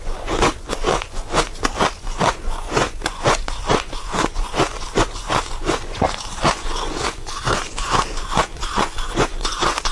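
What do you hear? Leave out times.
A pink, crumb-coated block of ice being bitten and chewed close to the microphone.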